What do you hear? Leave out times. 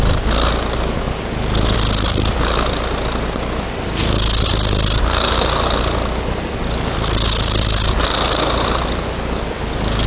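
Sleeping tabby-and-white cat purring.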